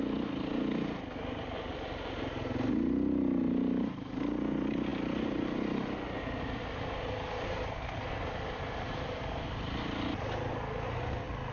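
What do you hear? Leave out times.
Dirt bike engine pulling along a dirt trail, the revs rising and falling with the throttle and easing off briefly several times, with chassis and trail clatter underneath.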